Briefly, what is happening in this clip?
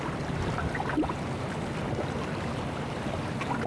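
Lake water lapping against the hull of a bass boat drifting in a light chop, with steady wind noise on the microphone.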